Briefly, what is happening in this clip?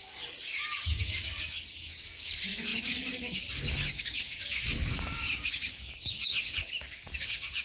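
Village birds chirping steadily.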